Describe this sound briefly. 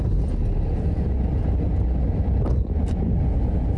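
Loud, steady low rumble of a car's engine and road noise heard inside the cabin.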